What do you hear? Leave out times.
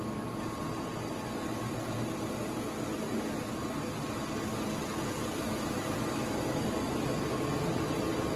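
Steady running noise of sheet-feeding and inspection machinery, a continuous hum and rush with no clear rhythm, mixed into the general din of an exhibition hall.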